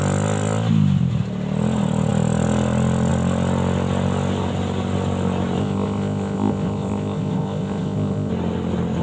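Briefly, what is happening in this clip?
Suzuki Satria FU 150cc single-cylinder four-stroke motorcycle engine running in a homemade buggy.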